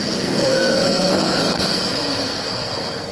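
A slow, soft inhalation through the left nostril, the right nostril held closed by the thumb, in alternate-nostril breathing: an airy hiss that swells over about a second and then fades out near the end.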